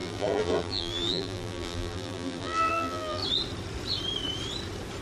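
A cat meowing once, a drawn-out call about three seconds in that falls slightly in pitch, among faint, short, high-pitched chirps.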